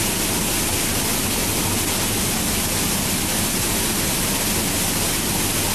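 Steady rushing hiss of a robotic paint spray booth while the robot arm's cluster of spray guns atomizes paint, with a faint low hum underneath.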